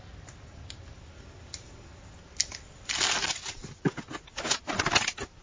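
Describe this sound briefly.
Packaging crinkling and rustling as it is handled, in several irregular bursts with a few sharp clicks and short pauses between.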